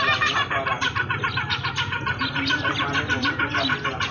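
Small birds chirping in a rapid run of short repeated notes, many a second.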